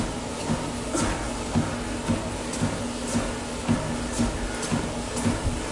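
Cardio exercise machine running steadily, with a low hum and a faint tick about once a second.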